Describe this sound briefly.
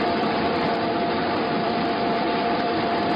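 Wheat flour milling machine running steadily and loudly while grinding, with a steady whine over the mill's noise.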